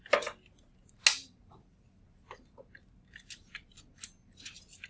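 Stylus tapping and clicking on a touchscreen during handwriting: two sharper knocks in the first second and a half, then a run of light ticks.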